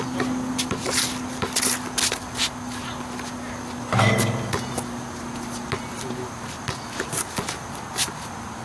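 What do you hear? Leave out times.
A basketball bouncing on an outdoor hard court during shooting practice: irregular sharp thuds from dribbles, passes and rebounds, spread through the whole stretch.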